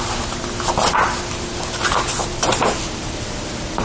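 Soft rustles and light taps of a picture book being handled and turned toward the camera, a few short ones spread through the pause, over a faint steady hum.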